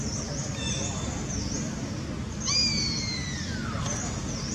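A baby long-tailed macaque crying: a short squeak about a second in, then a loud, high cry near the middle that slides down in pitch over about a second and a half. Small high chirps repeat in the background.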